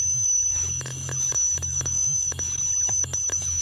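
A steady high-pitched whine, broken by a few brief gaps, over a low hum, with scattered faint clicks.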